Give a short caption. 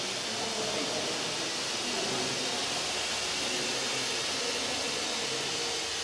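Parrot AR.Drone quadcopter's four electric rotors whirring steadily in flight: an even, high hiss with a faint whine.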